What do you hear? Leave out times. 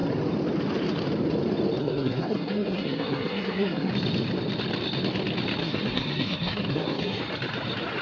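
Bamboo train (norry) running along the rails: its small engine runs steadily under a continuous fast rattle of the wheels and platform on the track.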